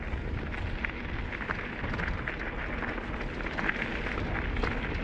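Riding noise on a bike-mounted action camera: wind rushing over the microphone and e-bike tyres rolling on a gravel track, with small scattered crunches and ticks from the stones.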